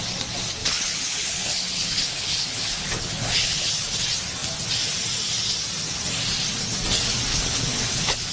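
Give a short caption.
Burger patties sizzling steadily on a hot flat-top griddle, with a few sharp clicks of metal utensils against the griddle over a low steady hum.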